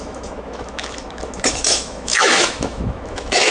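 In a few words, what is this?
packing tape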